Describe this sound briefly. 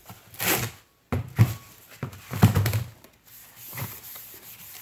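Paper towel rubbing over a new cast-iron brake rotor to wipe off its protective oil.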